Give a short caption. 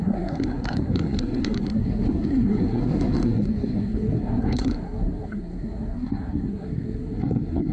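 Tesla electric car's steady road rumble and tyre noise heard from inside the cabin while it is driven hard through an autocross course, with no engine note.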